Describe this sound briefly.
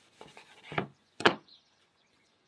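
A knife cutting and trimming raw meat on a wooden cutting board: about six sharp knocks of the blade or meat hitting the board.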